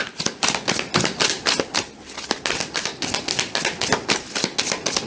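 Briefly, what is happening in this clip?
A deck of divination cards being shuffled by hand.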